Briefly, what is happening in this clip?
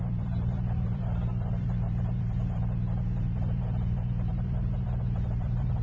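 Small canal tour boat's engine running under way at a steady speed, heard from inside the wheelhouse as a loud, even drone.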